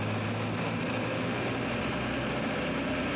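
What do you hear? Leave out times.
Land Rover Series II running on the move, heard from inside the cab.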